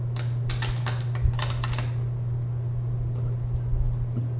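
Thin plastic water bottle crinkling and crackling as it is drunk from, in a cluster of sharp crackles over the first two seconds, over a steady low hum.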